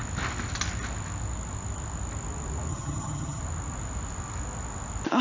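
Insects shrilling in one steady high-pitched tone over a low outdoor rumble. The shrilling cuts off about five seconds in and a brief rustling burst follows.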